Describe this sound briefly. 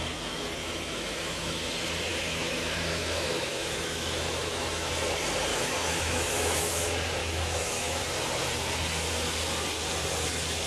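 Steady outdoor background noise: a continuous hiss over a low rumble that comes and goes.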